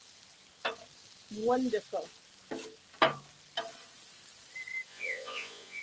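Peppers and onions sizzling on the hot flat-top griddle of an AGA outdoor gas grill while metal spatulas stir and scrape them across the plate. A few sharp clacks of spatula on the steel, the loudest about three seconds in.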